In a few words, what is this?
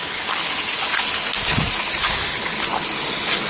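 hydro turbine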